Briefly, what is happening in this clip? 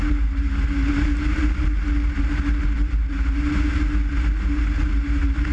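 Skoda Forman car engine running at a steady cruise, its drone holding a nearly level pitch that wavers only slightly, over a heavy deep rumble of road noise.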